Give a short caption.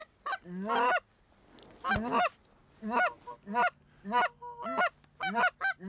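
Canada goose call blown by a hunter: rapid runs of short honks and clucks in quick bursts, calling to incoming geese.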